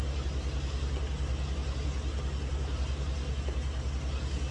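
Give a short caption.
A steady low hum with a slight rapid pulsing, unchanged throughout.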